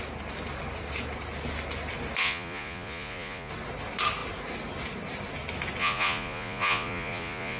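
About six short, sharp clicks at uneven spacing; the loudest is about two and a half seconds in, and four come close together in the second half. Under them is a faint, steady low hum.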